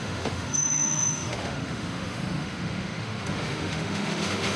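Street traffic noise: vehicles running past in a steady wash of road noise, with a single click just under half a second in and a brief high-pitched tone for most of a second about a second in.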